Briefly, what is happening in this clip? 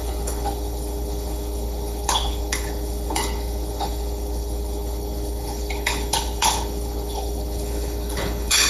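Kitchen utensils clinking and knocking against a frying pan and dishes while egg-dipped bread is cooked.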